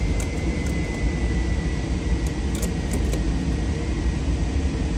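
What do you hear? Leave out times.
Steady low rumble of an indoor shooting range's ventilation, with a faint high whine slowly falling in pitch and scattered light clicks of handling gear at the bench; no shots are fired.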